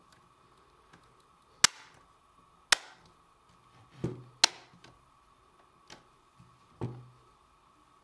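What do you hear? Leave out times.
Plastic screen bezel clips of a Lenovo ThinkPad X260 snapping into place under finger pressure: a series of sharp, irregularly spaced clicks, about five of them loud, with a few softer ones between.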